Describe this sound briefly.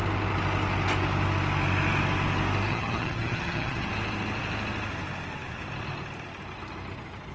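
Diesel tractor engines running under heavy load while pulling a loaded trolley.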